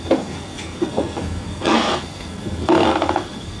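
Footsteps and knocks on old wooden floorboards with a faint steady high whine, and two short breathy, voice-like sounds around the middle that the investigators present as a disembodied female voice saying 'who this'.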